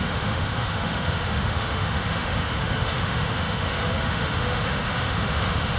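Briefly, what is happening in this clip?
John Deere combine harvesting corn, running steadily under load: a low rumble with a steady whine over it, growing slightly louder as the machine comes closer.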